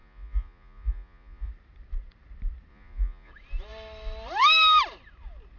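FunJet RC jet's electric motor and pusher propeller run up in the hand: a whine rising in steps from about three and a half seconds in, held briefly at full throttle, then falling away quickly. A quick throttle check that the battery still has power.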